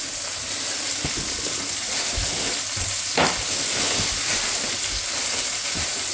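Sausage links sizzling in a frying pan: a steady hiss of frying fat with small crackles, and one sharper pop a little past halfway through.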